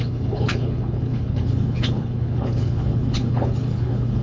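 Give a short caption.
Muddy water sloshing and splashing as a plastic classifier screen is swished in a gold pan, with many small irregular clicks of gravel and plastic. A steady low hum runs underneath.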